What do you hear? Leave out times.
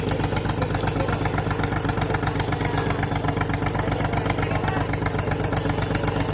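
A boat engine running steadily with a rapid, even chugging.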